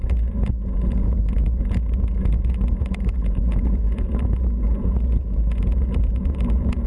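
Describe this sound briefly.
Mountain bike ridden fast down a dirt singletrack: heavy wind buffeting on the microphone and tyre rumble, with frequent knocks and rattles as the bike goes over bumps and roots.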